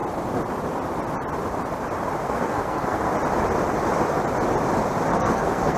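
Sea surf washing against a rocky shore, mixed with wind buffeting the microphone: a steady rush that grows slightly louder toward the end.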